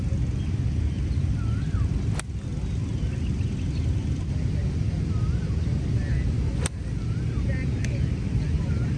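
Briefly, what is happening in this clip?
Iron shots on a driving range.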